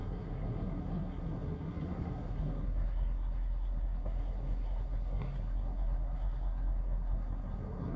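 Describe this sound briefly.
1988 Mack DM690S water truck's diesel engine idling steadily.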